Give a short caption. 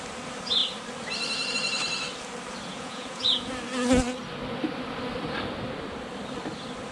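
A cloud of honeybees from a newly installed package buzzing around like crazy, a steady drone, stirred up by the hive being opened.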